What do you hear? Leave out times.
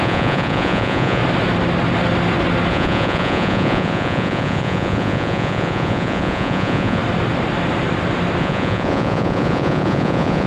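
Steady rush of wind and water on a ferry's open deck, with the ship's low engine hum underneath. The level jumps up or down abruptly a few times.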